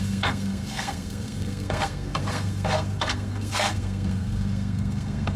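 Spatula scraping across the non-stick plate of an electric griddle, about eight short scrapes from about half a second in to about three and a half seconds in, over a steady low hum.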